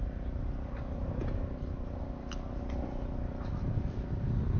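Outdoor ambience: a steady low rumble with a distant engine-like hum, broken by a few faint clicks and one sharper tick about two seconds in.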